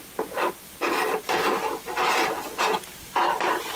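Several soft, irregular rubbing and scraping strokes of a computer mouse being slid across a desk surface while navigating a security DVR's menu.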